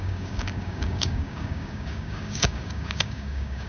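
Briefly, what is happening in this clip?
Trading cards being handled one at a time.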